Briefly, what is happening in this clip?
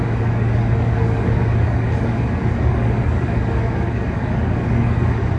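Steady low hum of the cable running continuously in the slot beneath the cable car tracks, mixed with steady city traffic noise, while the cable car stands still.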